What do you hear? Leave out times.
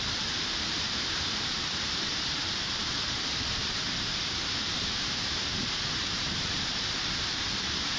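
Water pouring over a low concrete weir into a stream: a steady, unbroken rushing.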